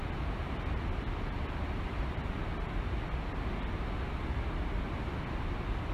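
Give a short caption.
Waterfall rushing steadily: a continuous, even wash of falling water with a strong deep rumble underneath.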